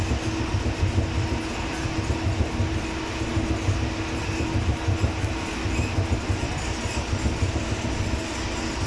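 Cabin sound of a Gold Line Bombardier Innovia APM 300 rubber-tyred people mover running at speed along its guideway: a steady low rumble with a constant hum.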